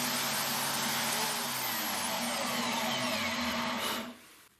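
Bosch GSB 21-2 RE electric drill in a drill stand running and boring a 9 mm hole through plywood, a steady motor whine with cutting noise that stops about four seconds in.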